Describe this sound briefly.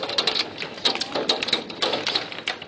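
Hail pelting a wooden deck and the doorway around it: a dense, continuous clatter of many small stones striking the boards, mixed with heavy rain.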